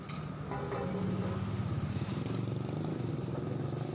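An engine running steadily at idle, a low even drone.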